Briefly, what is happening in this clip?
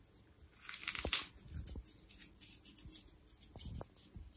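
Hands handling dry leaf litter, substrate and sphagnum moss.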